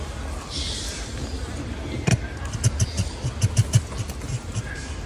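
A single sharp click, then a quick run of about eight soft knocks and clicks in just over a second, over a low steady rumble.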